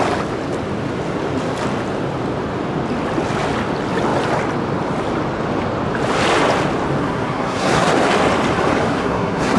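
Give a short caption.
Steady rush of river water and wind.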